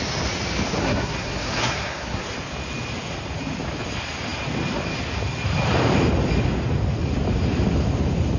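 Boeing 757 jet engines running up at the start of the takeoff roll: a steady whine over a low rumble, growing louder and fuller about five and a half seconds in as takeoff thrust builds.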